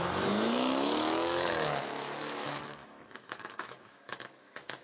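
Widebody BMW M6 Gran Coupé's twin-turbo V8 accelerating hard past, its revs climbing for about two seconds and dipping at a gear change. After about three seconds the sound falls off to a quieter level, with a few short sharp cracks.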